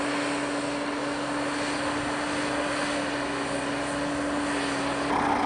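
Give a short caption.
A heavy engine running steadily with a constant hum.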